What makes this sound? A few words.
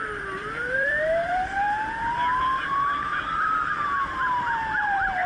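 siren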